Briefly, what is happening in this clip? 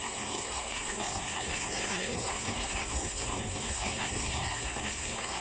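Steady outdoor ambience: creek water trickling with a continuous high-pitched insect chorus.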